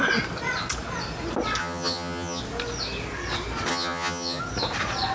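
A bird chirping over and over, short high falling notes about three a second. A few sharp knocks come in between, the loudest about one and a half seconds in.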